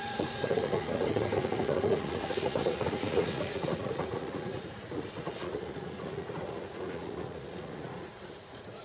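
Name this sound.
steam locomotive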